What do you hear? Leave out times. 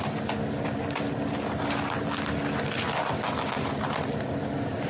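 Glitter heat-transfer vinyl being torn away from around a stitched applique: irregular crackling and ripping as strips of the film are peeled off the stitching.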